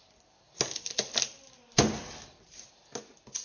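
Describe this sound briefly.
The flat of a chef's knife is pounded down on garlic cloves on a plastic cutting board to loosen their skins. There are three sharp knocks, with lighter taps and clicks of the cloves and knife being handled between them.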